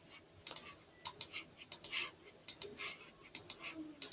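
Sharp clicks of a computer pointer button, each a quick press-and-release pair, about one pair a second, as letters are picked one at a time on an on-screen keyboard.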